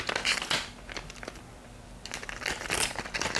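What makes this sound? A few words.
plastic bag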